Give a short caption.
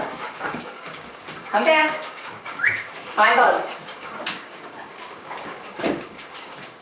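A leashed detection dog and its handler moving about a bedroom on a hardwood floor during a bed bug search.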